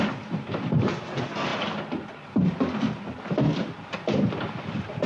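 Footsteps of high-heeled shoes climbing stairs: about six uneven, hard knocks roughly a second apart.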